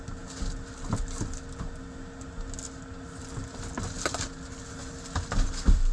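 Rustling and soft knocks of padded insulated window covers being handled and pressed into place over van windows, over the steady hum of a running diesel air heater.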